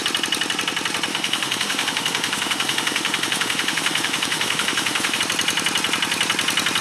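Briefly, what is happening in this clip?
Kubota RD85 DI-2S single-cylinder diesel of a Quick G1000 Boxer hand tractor running steadily under load as it drags its cage wheels and smoothing board through paddy mud, with an even, fast chug of firing strokes.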